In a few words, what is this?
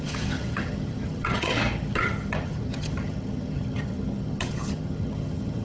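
clicks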